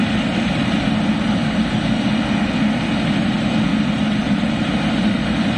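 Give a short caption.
Jet engines of a Boeing 777-300ER, its GE90 turbofans, running steadily.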